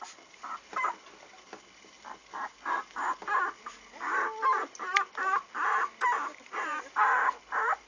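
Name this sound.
puppy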